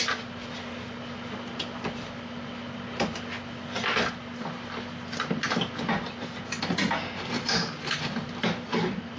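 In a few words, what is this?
car parts handling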